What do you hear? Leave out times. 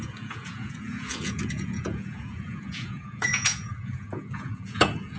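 Irregular metal clinks and knocks of hand tools and loose parts while a car air-conditioning compressor's pulley is being taken apart to replace its pulley bearing, over a low steady hum.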